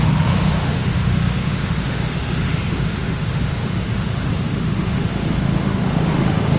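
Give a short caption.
Steady low outdoor rumble of background ambience.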